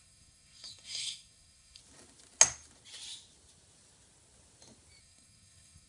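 Small metal parts being handled: an Allen key and tiny retaining screws clicking and scraping against a steel brake-lathe cutting arm, with one sharp metallic click about two and a half seconds in and two short scrapes either side of it.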